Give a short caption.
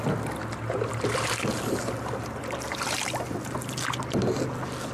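Kayak paddling: a double-bladed paddle dipping into lake water and splashing.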